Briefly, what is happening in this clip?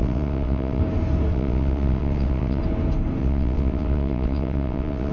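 Hydraulic excavator's diesel engine running steadily under load as it digs and dumps soil, a heavy low rumble with a steady tone above it and a few scattered clicks and knocks.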